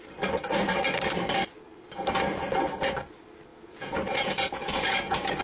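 Hand work on a Dana 25 axle housing at the carrier's oil-seal bore: four short bursts of metal scraping and clicking, each about a second long.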